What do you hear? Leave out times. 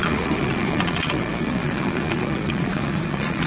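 A motor vehicle driving past.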